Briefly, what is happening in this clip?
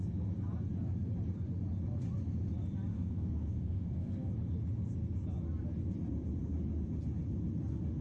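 Inside a UIC-Z Intercity passenger coach running at speed: a steady, loud low rumble of wheels and bogies on the track, with rail noise coming through the body of the carriage.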